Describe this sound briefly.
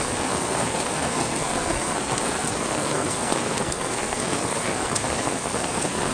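Heavy rain falling steadily on a paved road and roadside vegetation: a dense, even hiss with scattered ticks of drops.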